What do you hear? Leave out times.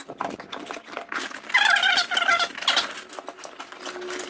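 Large rubber inner tube for a 25-inch loader tire being folded and stuffed by hand into the tire: rubber rustling and rubbing against the tire, with a few short squeaks.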